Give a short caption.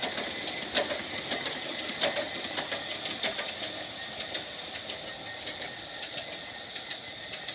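Large-scale garden model train running along the track.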